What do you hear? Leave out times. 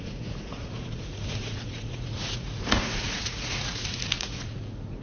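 Paper towel rustling and crinkling as it is pulled and peeled away from a potted plant cutting.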